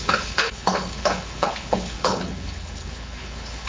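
Chopped garlic sizzling in hot oil in a nonstick wok while a wooden spatula stirs and scrapes it, about three strokes a second. The stirring stops about halfway through, leaving a steady sizzle.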